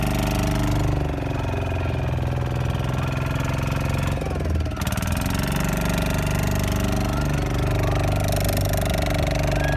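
A boat's engine running steadily as the boat moves over open water. About halfway it drops briefly and then comes back louder.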